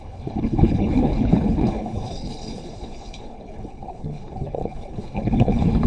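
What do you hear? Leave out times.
A scuba diver breathing through a regulator underwater.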